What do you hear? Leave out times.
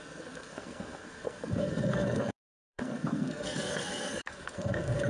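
Scuba diver's breathing heard underwater.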